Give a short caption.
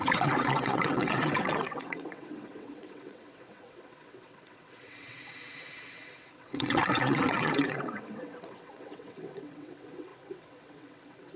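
Scuba diver breathing through an open-circuit regulator underwater.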